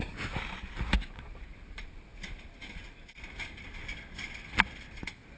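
Irregular footsteps and knocks on a wooden dock, with rustle from the camera being carried. A thump about half a second in and a sharp knock about four and a half seconds in are the loudest.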